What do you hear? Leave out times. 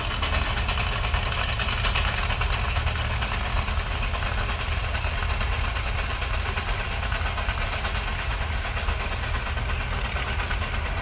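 Vintage tractors plowing: a Case steam traction engine and a gas tractor pulling plows under load, their engines running steadily with a fast, even beat.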